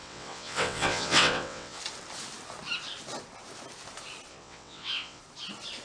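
Rustling and handling noise in straw, loudest about a half to one seconds in, followed by several short, high chirps scattered through the rest.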